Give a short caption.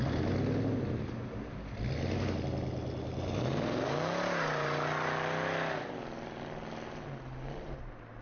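Fuel-injected GM Ram Jet 350 V8 of a 1950 Ford Custom through its stainless dual exhaust and Smitty's mufflers.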